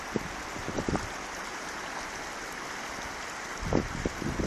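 Floodwater flowing in a steady rush. About four seconds in, gusts of wind start buffeting the microphone with an uneven low rumble.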